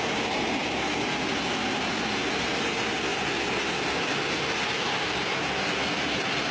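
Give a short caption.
Tile-and-grout spinner tool running over a wet tile floor: a steady, loud roar of its pressurised water spray and vacuum suction through the hoses.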